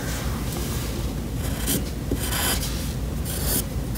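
Pencil drawing on paper: a few short, faint, scratchy strokes in the second half.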